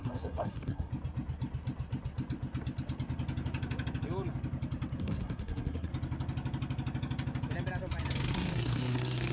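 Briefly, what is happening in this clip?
Outrigger boat's inboard engine running with a fast, even beat.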